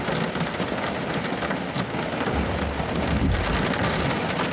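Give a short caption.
Heavy rain pouring down and splashing on wet paving slabs, a steady dense hiss.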